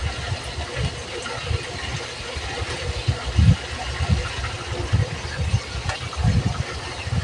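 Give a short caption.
Yard-long beans snapped by hand into short pieces: light snaps and irregular low thumps over a steady, engine-like running noise.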